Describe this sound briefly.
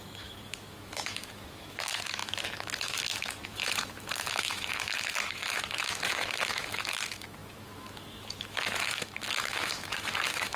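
Plastic biscuit wrapper crinkling and rustling in the hands in bursts with short pauses, as the packet is worked at its sealed end and pulled open.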